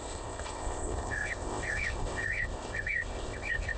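A series of short, high chirping animal calls, about two a second, starting a little over a second in, over a steady hiss of outdoor ambience.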